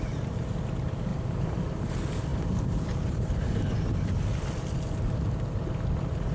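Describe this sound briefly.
Wind buffeting the microphone over a steady low hum on a boat at sea.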